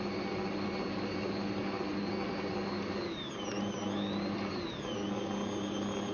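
Electric stand mixer running steadily, its beater kneading stiff kahk dough of flour, ghee and milk in a steel bowl: a motor hum with a high whine that dips in pitch a little past midway and then recovers.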